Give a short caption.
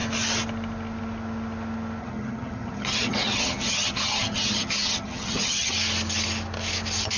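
Carbon fishing pole being slid back by hand in several spells, a rubbing, swishing sound each time, as a hooked carp is played on the pole elastic.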